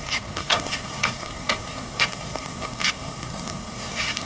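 A string of short, light taps or clicks at an uneven pace of about two a second, the loudest a little under a second in, dying away after about three seconds.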